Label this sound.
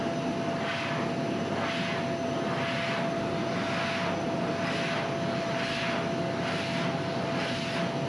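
hand dryer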